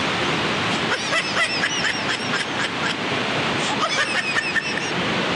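Steady rush of a rain-swollen stream or river, with two bursts of quick high-pitched chirps over it.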